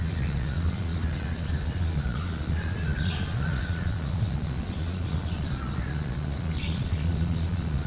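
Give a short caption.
Forest insects.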